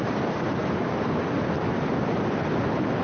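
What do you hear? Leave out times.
Sea surf breaking and washing up on the beach, a steady, even rush of waves.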